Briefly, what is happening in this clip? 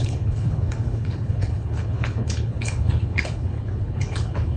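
Two people chewing and biting pizza, with faint, scattered wet mouth clicks and smacks over a steady low hum.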